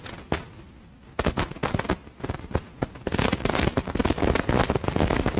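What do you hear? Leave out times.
Irregular clicks and crackles, dense and uneven, with no steady tone.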